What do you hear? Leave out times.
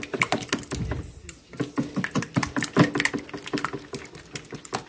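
A silicone whisk beating eggs in a stainless steel bowl, its wires ticking rapidly and unevenly against the metal, with a few duller knocks of the bowl.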